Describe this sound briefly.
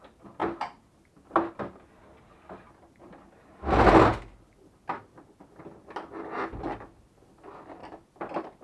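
Plastic casing of a Melitta Barista TS Smart coffee machine being unscrewed and pulled apart by hand: irregular clicks, scrapes and knocks of plastic panels and a screwdriver, with several louder knocks along the way.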